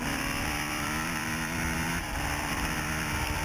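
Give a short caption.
Yamaha YZ426F single-cylinder four-stroke dirt bike engine under way.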